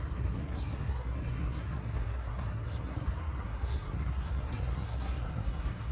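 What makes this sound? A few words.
bird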